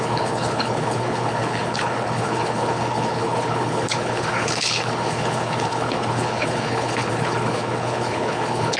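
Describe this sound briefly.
A person chewing a mouthful of burger: scattered soft, wet mouth clicks and smacks.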